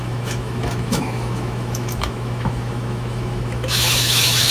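Handheld power drill-driver running briefly about four seconds in, driving a fastener into the end housing of a trolling motor under reassembly. Before it there are a few light clicks from parts being handled.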